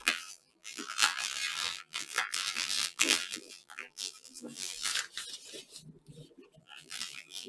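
A sheet of origami paper rustling and crinkling as fingers fold and press creases into a large, many-layered model. The sound comes in quick, irregular bursts with short pauses.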